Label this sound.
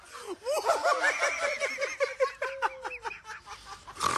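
laughter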